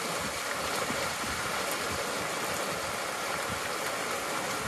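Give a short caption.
Small boat's motor running steadily under way, heard as a constant even drone with no change in pitch.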